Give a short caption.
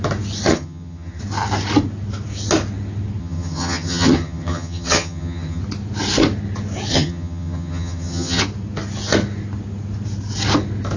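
Paper postcards being flipped through by hand, each card slid off the front of the stack and laid on a pile.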